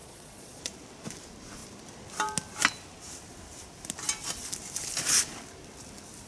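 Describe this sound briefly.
A spade working soil and footsteps through dry fallen leaves.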